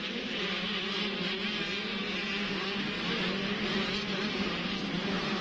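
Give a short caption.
Pack of 85cc two-stroke motocross bikes racing, several engines overlapping and revving up and down as the riders shift and get on and off the throttle.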